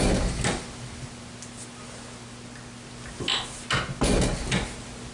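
Red single-stage reloading press being cycled, with sharp metal clacks from the ram and handle linkage in two short bursts, just after the start and again around four seconds in, as a bullet is seated into a .223 case in small increments.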